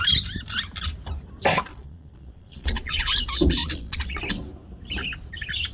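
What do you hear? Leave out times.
Several budgerigars chattering and chirping in a rapid, continuous twitter.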